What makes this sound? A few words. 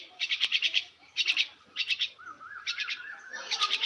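myna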